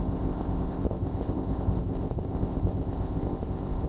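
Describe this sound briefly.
Honda Win 100 motorcycle ridden at light throttle: its engine runs steadily under a loud, constant rush of wind over the microphone.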